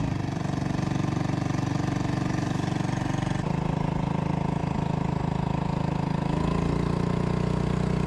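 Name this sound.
outboard motor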